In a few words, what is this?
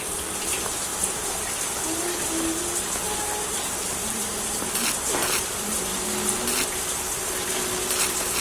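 shower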